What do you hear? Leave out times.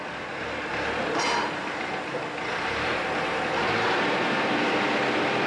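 A machine's engine running steadily.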